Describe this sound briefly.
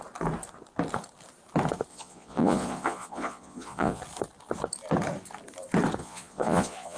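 A dog barking repeatedly, shut in a kennel, amid many short knocks and clatters.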